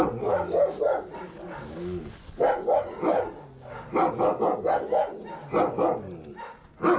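Central Asian Shepherd Dog (Alabai) barking in several quick volleys of about three or four barks a second, with short pauses between the volleys.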